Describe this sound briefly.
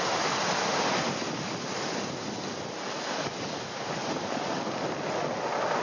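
Heavy storm surf at high tide crashing against a sea wall and wooden groynes, with shingle shooshing in the wash and strong wind buffeting the microphone.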